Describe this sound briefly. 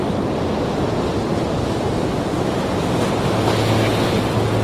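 A rushing sound of surf and wind fades in and swells steadily louder.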